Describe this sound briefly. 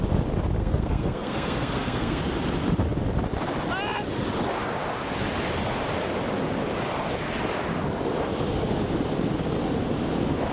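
Wind buffeting the microphone over a steady rush of skateboard wheels on the road at downhill speed.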